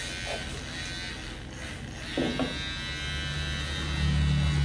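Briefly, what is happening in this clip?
Cordless electric hair clipper buzzing steadily as it cuts a fade on the back of the neck and around the ear.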